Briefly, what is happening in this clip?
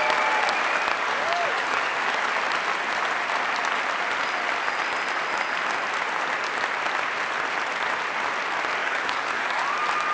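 A large theatre audience applauding steadily, an ovation.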